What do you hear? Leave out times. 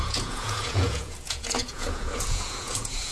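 Knife and hard plastic sheath being handled: the tanto is slid into the sheath and its retaining strap worked around the handle. It makes a run of scattered clicks, scrapes and rustles.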